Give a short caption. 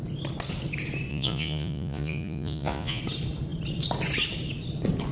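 Badminton rally: rackets striking the shuttlecock with sharp clicks, and players' shoes squeaking and tapping on the wooden court floor.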